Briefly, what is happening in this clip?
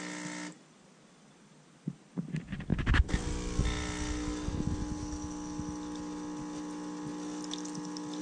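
Saeco Intelia HD8752 bean-to-cup espresso machine running a brew cycle.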